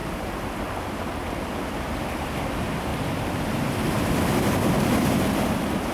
富岡里, Taitung City - rock and the waves
Sound of the waves, Aircraft flying through, The weather is very hot, in the coast near the fishing port
Zoom H2n MS +XY